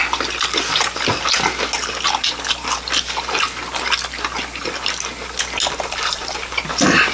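Several people eating fried chicken wings close to the microphone: scattered sharp clicks of biting, chewing and lip smacks. A short hummed "mmm" comes near the end.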